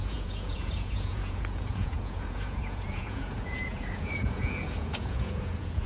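Small songbirds chirping and singing in short whistled phrases over a steady low rumble, with a couple of soft thumps in the second half.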